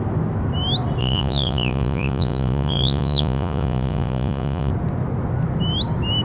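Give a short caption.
Oriental magpie-robin singing.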